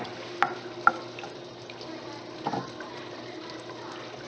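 Steak and diced green chiles sizzling in a skillet while a spoon stirs them, knocking against the pan three times in the first second and once more a little later.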